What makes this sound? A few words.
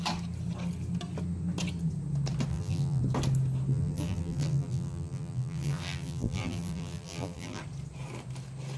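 engine; fillet knife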